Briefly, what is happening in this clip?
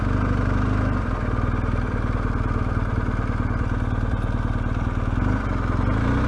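Motorcycle engine running steadily at low speed as the bike rolls slowly over cobblestones, heard from the rider's position.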